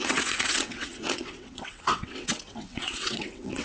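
Unripe green plums being bitten and chewed close to the microphone: a run of irregular, crisp crunches.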